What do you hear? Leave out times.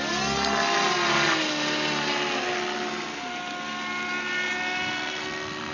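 Radio-controlled model aircraft motors whining steadily, several even pitches at once.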